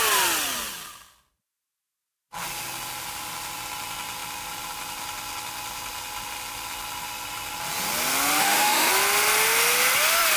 Futuristic Drill Machine
Slightly designed sound recorded using a drill. Perfect for robot sounds, machines, sci-fi and servo motors.
robotic, whir